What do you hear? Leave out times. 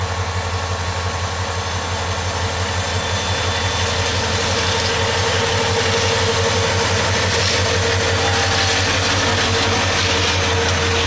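Bangladesh Railway diesel locomotive pulling a train out of a station: the engine's steady low throb with a humming tone above it, and the rolling noise of the train swelling as it passes.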